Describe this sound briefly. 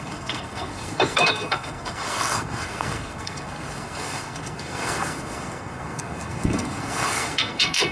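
Metal clinks and several short bursts of ratchet clicking as the front brake caliper bracket bolts are run in and tightened.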